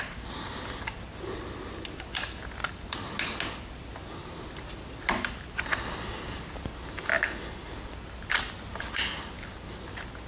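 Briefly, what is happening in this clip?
Scattered light metal clicks and ticks of a hex key turning the screws of a Barkbusters VPS aluminium bracket clamp on a motorcycle handlebar, snugging the screws down. The clicks come irregularly.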